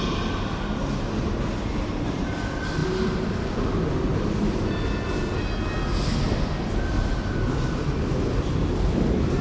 Iglesia Matriz, Montevideo, Uruguay - cinco campanadas
It´s almost five o´clock. Silence in the big hall. Small noises inside the cathedral and then peal of bells.
24 March